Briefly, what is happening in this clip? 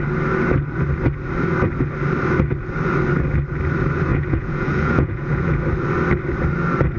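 Speedboat engine running at high, steady speed under way, with the rush of wind and water around the hull.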